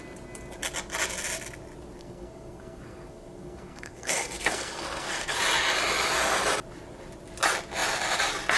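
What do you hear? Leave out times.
A sharp plain-edge steel knife blade slicing through a hand-held sheet of printer paper in a sharpness test: a brief stroke.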